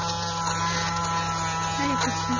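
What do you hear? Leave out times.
Electric lint remover (fabric shaver) running with a steady buzzing hum as its rotating blade head is passed over a knitted sweater, shaving off the pills and fuzz.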